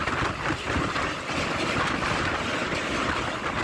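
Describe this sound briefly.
Two express trains passing each other at speed, heard from the doorway of one: a loud, steady rush of wheels on rails as the other train's LHB coaches go by close alongside.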